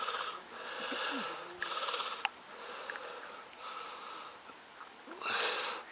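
A man's soft breathing, several quiet breaths in and out through the nose, with a faint sharp click about two seconds in.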